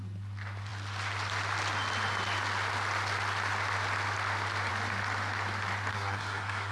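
Audience applauding, building up about half a second in and dying away near the end, over a steady low hum.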